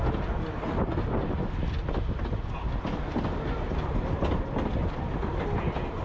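Electric tram running along its track: a steady rumble with frequent clattering knocks from the wheels on the rails.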